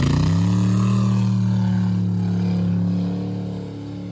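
Ford pickup truck engine revving up and held at high revs as the truck spins its wheels and slides through deep snow, then easing off about three seconds in.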